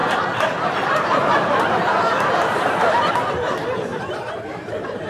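Comedy club audience laughing at a punchline, a full room of laughter that dies down near the end.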